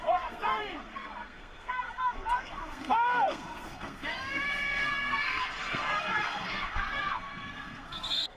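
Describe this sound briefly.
Many overlapping shouting voices of players, coaches and onlookers at a football game, with no clear words.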